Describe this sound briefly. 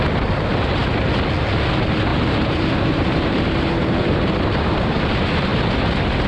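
Motorcycle engine running at road speed under heavy wind rush on the microphone.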